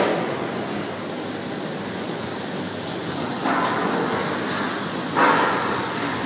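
Water rushing and churning across a stainless steel tank as its surface is flushed, a steady hiss with two louder surges about three and a half and five seconds in.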